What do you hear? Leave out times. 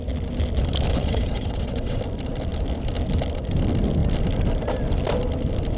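A bicycle ridden fast over bumpy grass, picked up by a camera mounted on the bike: steady wind and tyre noise with frequent sharp knocks and rattles as the bike and camera mount jolt over the ground.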